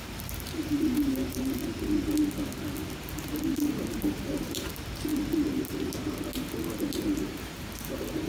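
Rain falling on a wet parking lot, an even hiss broken by sharp ticks of single drops landing close by. Under it a low, wavering sound comes in short phrases every second or two.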